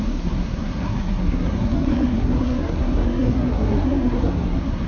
wind draft loop 2
An indoor recording of a strong wind/draft blowing through the window/door gaps, edited to loop seamlessly.
air, airflow, ambience, blow, current, door, draft, gap, gust, home, house, household, loop, nature, storm, strong, weather, wind, window